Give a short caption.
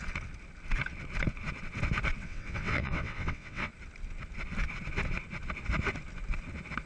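Front-suspension mountain bike riding a bumpy dirt singletrack, heard from its handlebars: frequent knocks and rattles as the bike jolts over the ruts, over a steady rush of tyre and wind noise.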